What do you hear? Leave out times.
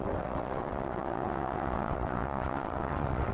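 Motorway traffic: lorries and cars passing continuously, with tyre noise and engine drone swelling and easing as each vehicle goes by.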